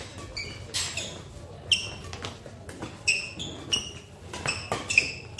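Badminton doubles rally: several sharp cracks of rackets striking the shuttlecock, a second or two apart, with many short high squeaks of players' shoes on the court floor between them.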